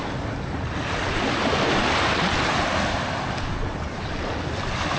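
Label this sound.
waves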